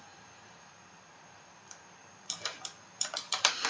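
Clicks of a computer keyboard and mouse: a single click at the start, another about two seconds in, then a quick run of about a dozen clicks over the last second and a half.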